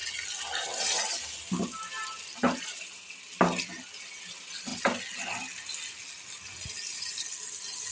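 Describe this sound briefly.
Chopped tomatoes frying in oil in a stainless steel pan, sizzling steadily, while a wooden spatula stirs them and knocks and scrapes against the pan at irregular intervals.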